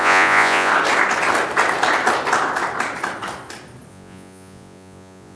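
Audience applauding, many hands clapping together, fading out about three and a half seconds in to quiet room tone.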